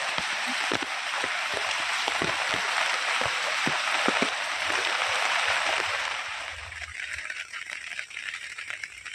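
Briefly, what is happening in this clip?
Heavy rain falling steadily.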